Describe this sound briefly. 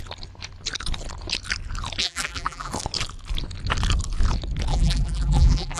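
Ear-licking ASMR mouth sounds: a continuous stream of quick, wet tongue and lip clicks close to the microphone.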